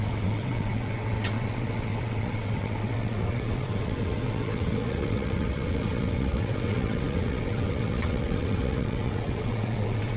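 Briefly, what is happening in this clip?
Automatic pancake machine running with a steady low electrical hum.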